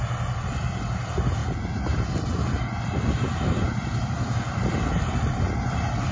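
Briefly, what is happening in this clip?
John Deere 7720 combine harvesting soybeans: a steady diesel engine and threshing-machinery drone that grows a little louder as the combine comes closer.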